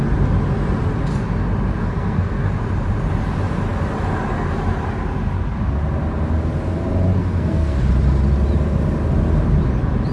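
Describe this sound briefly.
Steady engine and road rumble of a car driving through city traffic.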